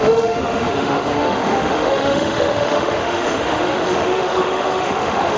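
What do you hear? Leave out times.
Keikyu electric train pulling away and accelerating. Its Siemens GTO-VVVF inverter makes the traction motors sing the 'do-re-mi-fa' rising scale over the rumble of wheels on rail.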